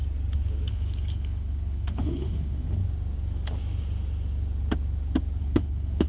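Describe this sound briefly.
An old saloon car's engine running with a steady low hum, heard from inside the cabin, with a scatter of sharp clicks and knocks.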